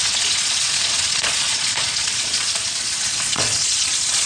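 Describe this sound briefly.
Marinated fish steaks shallow-frying in oil on an iron dosa tawa, sizzling steadily. A few sharp clicks come through.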